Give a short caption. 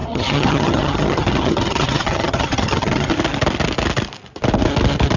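Widebody Mazda RX-7 revving hard while doing donuts, its exhaust backfiring in a rapid string of sharp pops and bangs as it shoots flames.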